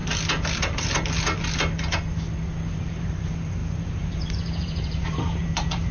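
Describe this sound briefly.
Hand ratchet clicking in quick irregular runs while the brake caliper pins are tightened.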